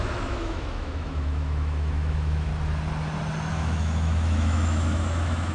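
A motor vehicle driving past on the road, its low engine hum swelling to loudest about five seconds in.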